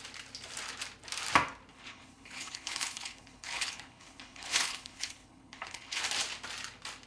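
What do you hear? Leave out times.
Marble rolling pin rolling out dough on parchment paper over a metal baking sheet.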